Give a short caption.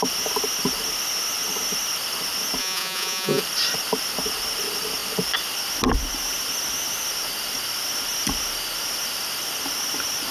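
Small, sharp metallic clicks and taps of watchmaker's screwdriver and tweezers on the parts of an Omega cal. 344 bumper automatic movement while a bridge is worked free. The clicks are few and spread out.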